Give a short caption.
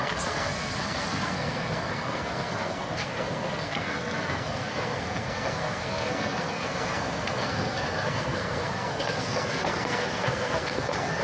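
Narrow-gauge steam locomotive hauling coaches, its running noise growing steadily louder as it approaches and passes, with a few scattered knocks and clanks.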